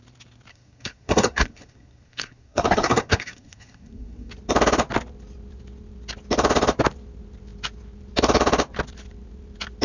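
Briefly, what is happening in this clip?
Hammer striking a hollow punch to cut circles out of parchment paper on a cutting mat.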